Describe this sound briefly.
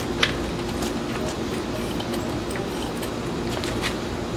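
Floor jack and wheel wrench at work as a car wheel is taken off.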